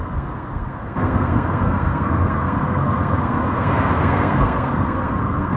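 Tyre and road noise of an electric Volkswagen e-Golf driving past on asphalt, with no engine note. It jumps louder about half a second in and peaks with a brighter hiss around three and a half seconds in, as the car passes close.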